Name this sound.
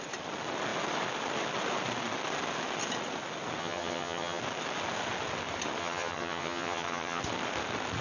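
rain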